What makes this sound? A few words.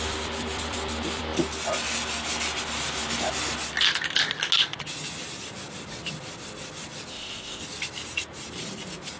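angle grinder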